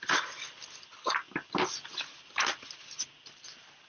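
A book being handled and its pages turned: a series of short, soft paper rustles and taps.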